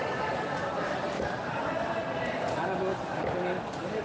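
Two sharp chops of a long knife through tuna onto a wooden chopping block, about two seconds apart, over a steady background of many people talking.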